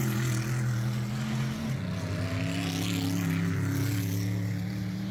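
Vehicle engines running steadily at a dirt oval track, a deep continuous drone that shifts pitch about one and a half seconds in.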